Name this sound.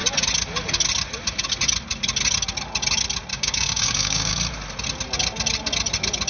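car engine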